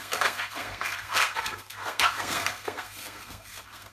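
A long dark green twisting balloon being inflated: a series of uneven rushes of air that die away near the end.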